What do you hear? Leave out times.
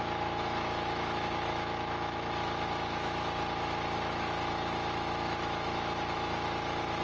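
A spray unit's 4.7 hp electric-start diesel engine starting for the first time.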